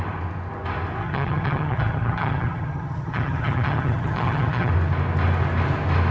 Fort Cautley - Fort Cautley, June 2012
Auckland, New Zealand, 12 June